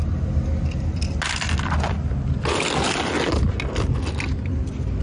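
Die-cast toy cars clattering and jostling against each other in a plastic basket, in two loud bursts about one and two and a half seconds in, over a steady low rumble.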